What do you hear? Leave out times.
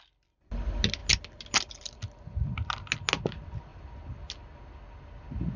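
Hard plastic toy trucks cracking and snapping under a car tyre. A few light plastic clicks come first.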